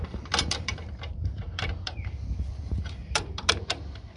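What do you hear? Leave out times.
Adjustable wrench working a bolt on a steel cultivator shank clamp: irregular sharp metal clicks and clinks as the wrench meets the nut and brackets.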